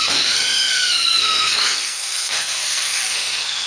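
Electric hand drill running at speed, drilling down through the aluminium tube trailer frame. The whine dips sharply in pitch just after the start as the bit bites, holds, then about halfway through the trigger is released and the motor winds down in a long falling whine.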